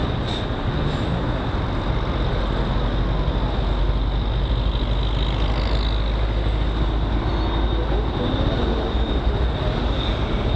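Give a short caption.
Motorcycle engine and road noise running steadily in heavy traffic.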